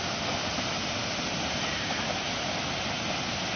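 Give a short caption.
Waterfall: water falling down a steep rock face and splashing into the pool below, a steady, even hiss.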